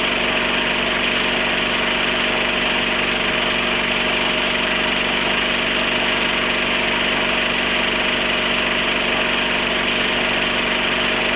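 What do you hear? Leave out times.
Steady mechanical drone: a constant hum with a hiss above it, unchanging.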